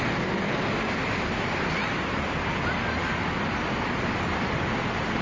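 Steady rushing outdoor noise: wind on the microphone, with a low rumble of distant road traffic underneath.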